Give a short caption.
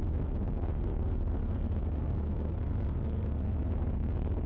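Cammed Chevrolet Silverado's engine idling loudly just after catching on a cold start, the sound carried by its exhaust.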